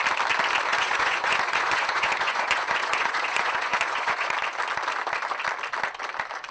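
Audience applauding: many people clapping at once in a dense, steady patter that dies away near the end.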